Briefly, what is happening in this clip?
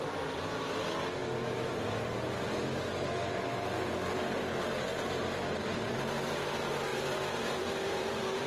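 Several crate late-model dirt track race cars running laps together, their V8 engines at racing speed. The overlapping engine notes rise and fall as the cars go through the turns.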